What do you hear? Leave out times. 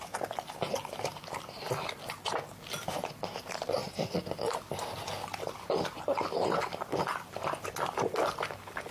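French bulldog eating noodles and vegetables off chopsticks: close-up chewing, a dense run of quick, irregular mouth clicks.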